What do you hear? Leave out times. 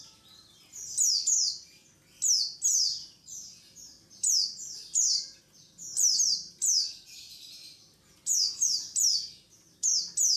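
Female white-eye (pleci) calling noisily.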